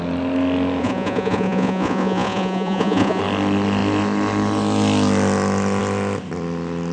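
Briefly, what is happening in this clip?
Honda CD175 parallel-twin four-stroke motorcycle engine running through dual megaphone mufflers as the bike rides by on the road. The engine note climbs steadily and drops sharply a few times.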